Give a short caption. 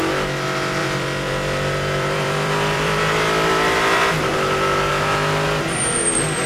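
Racing car engines at high revs on track, heard in a run of short clips. Each clip holds a long, steady engine note that slides slowly up and down in pitch.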